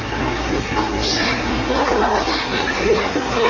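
Children's high-pitched voices chattering and calling, starting about half a second in, over a steady background hum of a busy hall.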